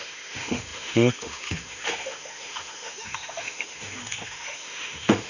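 River water washing against the hull of a wooden ferry boat as it crosses, with a few light knocks of wood and one sharper knock near the end as the boat reaches the bank.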